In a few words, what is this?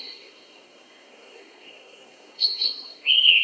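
songbird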